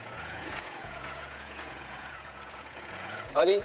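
Small motorcycle engine running steadily at low speed, a low hum that shifts pitch a few times. Near the end a man calls out "arre".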